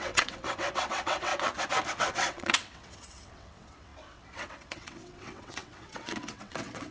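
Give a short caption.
Scissors cutting through a thin plastic water bottle.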